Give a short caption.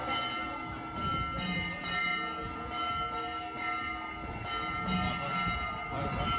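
Steady ringing tones held at a few fixed pitches, with jingling and the chatter of people moving past.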